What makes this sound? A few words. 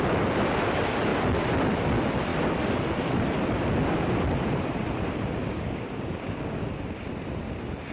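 wind noise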